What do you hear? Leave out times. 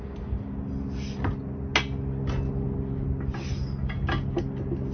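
High-lift farm jack being pumped by its handle, the steel climbing pins ratcheting with sharp metal clicks and clinks at irregular intervals as it lifts the shed's frame, over a steady low hum.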